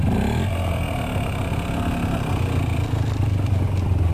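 Trials motorcycle engine running steadily at low revs as the bike picks its way slowly along a dirt section.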